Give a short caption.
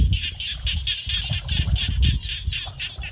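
An animal call.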